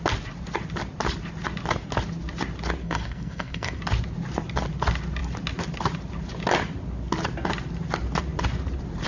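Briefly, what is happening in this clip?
Rider-Waite tarot cards being handled: a string of light, irregular taps and snaps as cards are laid onto a wooden desk and the deck is squared and shuffled in the hands.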